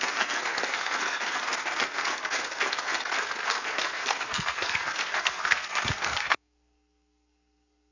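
Audience applauding: dense, steady clapping that cuts off suddenly about six and a half seconds in.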